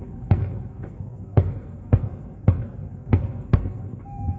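Fireworks aerial shells bursting: a series of sharp booms, about eight of them, coming irregularly every half second to a second.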